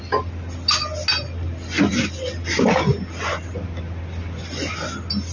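Light metallic clinks and knocks from tools and a small gas torch canister being handled among metal parts, several separate taps spread through, over a faint steady hum.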